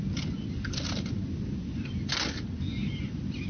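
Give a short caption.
A few sharp clicks and taps from small fishing tackle being handled.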